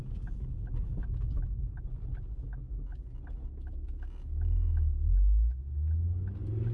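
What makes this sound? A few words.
car engine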